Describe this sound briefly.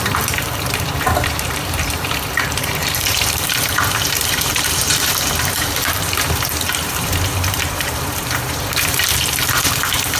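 Small goby fish sizzling and crackling in hot oil in a nonstick frying pan.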